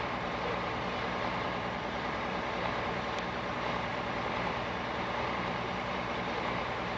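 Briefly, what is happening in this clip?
Heavy diesel engine of a recovery truck running steadily at a constant speed, driving the crane's hydraulics while the crane lifts an overturned tipper lorry.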